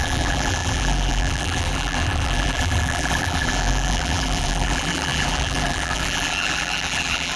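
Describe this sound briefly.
Grand Central Class 180 diesel multiple unit passing slowly close by.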